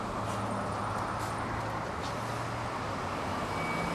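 Steady road traffic noise from a city street, with a low hum over the first three seconds.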